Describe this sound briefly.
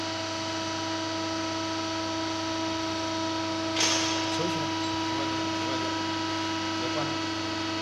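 CNC hydraulic tube-punching machine running, its hydraulic pump motor giving a steady hum.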